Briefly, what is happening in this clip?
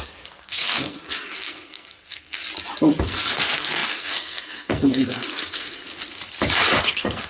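Plastic bubble wrap crinkling and tearing in irregular handfuls as a glass beer bottle is unwrapped from it.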